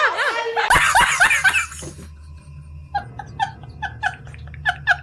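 Several people laughing. After a short lull, a man laughs loudly and rhythmically, about five short 'ha's a second, from a dubbed-in laughing meme clip.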